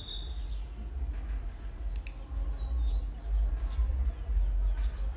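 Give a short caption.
Wind rumbling and buffeting on the microphone, with a few short, high chirps.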